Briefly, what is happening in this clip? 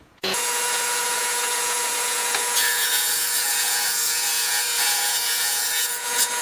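Hitachi table saw running and cutting a wooden board: the noise of the blade in the wood over a steady motor whine.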